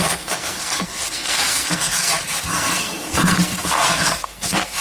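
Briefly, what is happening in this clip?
A cloth wiping and scrubbing the inside of a plastic bucket.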